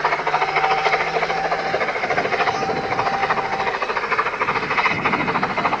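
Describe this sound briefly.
A narrow-gauge railway train running.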